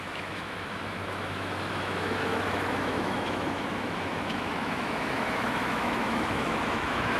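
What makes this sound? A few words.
level crossing bell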